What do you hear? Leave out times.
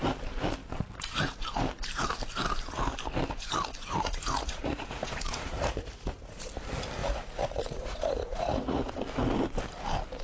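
Ice being bitten and chewed close to a lapel microphone: a dense, continuous run of sharp crunches and cracks as the ice breaks between the teeth.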